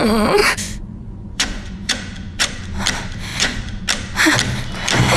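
Long-handled plastic scrubbing brush scrubbing a tiled bathroom floor in quick, even strokes, about three a second.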